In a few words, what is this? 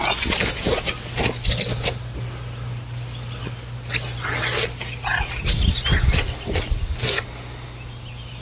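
pet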